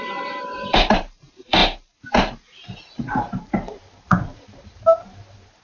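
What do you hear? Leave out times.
Computer keyboard and mouse clicks: a scattering of sharp taps.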